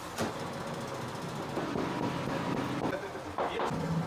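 A series of sharp knocks and clicks over a low, steady hum. One comes about half a second in, then about seven more between two and four seconds in, the loudest near the end.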